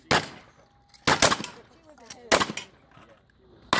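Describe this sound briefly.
Gunfire from two cowboy action shooters at steel targets. A few spaced shots open.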